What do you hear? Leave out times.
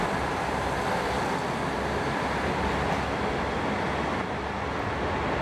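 JR Hokkaido KiHa 183-5200 series diesel multiple unit pulling out, its diesel engines and wheels making a loud, steady running noise as the last car passes and moves away.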